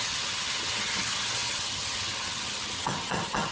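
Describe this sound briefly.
Wooden spatula stirring a dry keema, potato, cauliflower and pea curry in a wok, over a soft steady sizzle of frying on low heat. Four short runs of sharp knocks, two to four at a time, as the spatula strikes the pan.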